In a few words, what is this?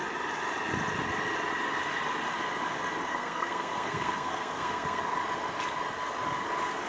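motorcycle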